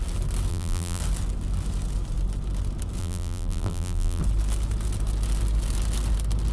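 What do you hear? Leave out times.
Driving in heavy rain, heard from inside a car: a steady low rumble of engine and road noise under the hiss of wet tyres and rain on the car.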